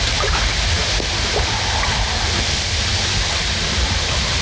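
Steady wind buffeting the microphone outdoors, a low rumble with a hiss on top, with a few faint ticks, one a little sharper about a second in.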